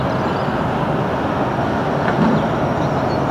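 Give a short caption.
Steady road traffic noise from vehicles passing on the road.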